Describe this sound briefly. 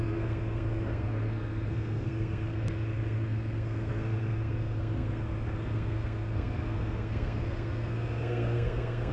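Suzuki Bandit 1200's inline-four engine running steadily under way, heard from on board the motorcycle with road noise.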